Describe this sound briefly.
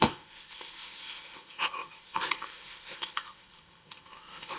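Knife blade cutting open the lid of a tin can.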